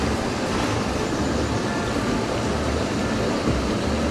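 Water of a small mountain trout stream rushing close by: a steady noise with a low rumble that comes and goes.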